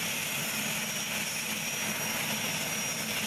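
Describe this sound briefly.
Twin-turbine Puma-type helicopter running with its rotors turning: a steady turbine whine over rotor noise.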